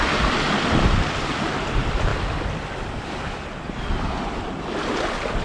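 Sea surf washing onto the beach, with wind buffeting the microphone in low rumbles that are heaviest in the first second or so.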